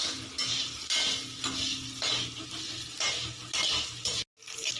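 Flat metal spatula stirring and scraping shallots, garlic and curry leaves frying in oil in a kadai, with sizzling, the strokes coming about twice a second. The sound drops out briefly near the end.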